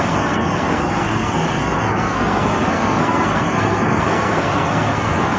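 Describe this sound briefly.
Steady rushing noise of heavy rain and wind, with a low hum underneath.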